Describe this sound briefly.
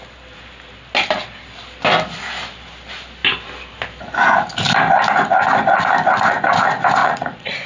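Stone roller crushing oil-fried peanuts on a flat grinding stone (sheel-nora): a few light knocks.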